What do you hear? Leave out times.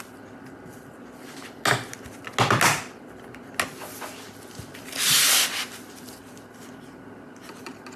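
Bottom cover of an HP Omen Max 16 laptop being pried loose with a plastic pry tool.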